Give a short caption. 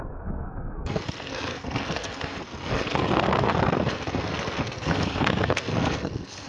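Mountain bike rolling downhill over brick-paved streets and a dirt lane: steady wind on the microphone with the rattle and rumble of tyres and frame over the bumps. The sound changes abruptly a few times where separate clips are cut together.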